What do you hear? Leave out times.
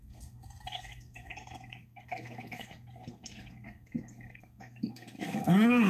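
A man gulping down a glass of mixed drink in long swallows, with soft slurping, liquid sounds and small clicks.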